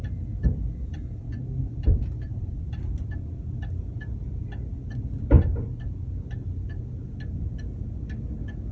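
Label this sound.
clock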